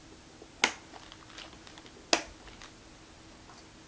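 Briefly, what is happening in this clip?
Plastic retention latches of DDR3 memory slots clicking shut as RAM sticks are pressed into the motherboard.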